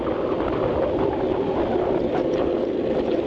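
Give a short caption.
Buttboard's wheels rolling fast on asphalt, with wind over a helmet-mounted microphone, a steady rush.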